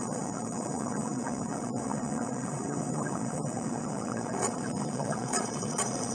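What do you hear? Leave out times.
Canoe moving under paddle: faint water lapping and dripping from the paddle.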